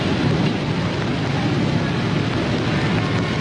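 A steady rumbling noise, heaviest in the low end, with no distinct events.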